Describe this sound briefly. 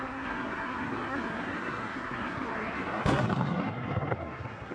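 Firecrackers going off.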